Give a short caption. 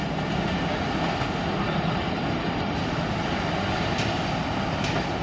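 Broad-gauge oil tank wagons of a freight train rolling past on the rails: a steady loud rumble with clicks of the wheels over rail joints.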